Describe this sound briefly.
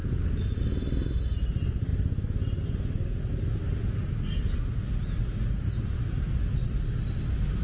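Road traffic in the rain: a steady low rumble of vehicle engines running, with an even hiss of rain over it.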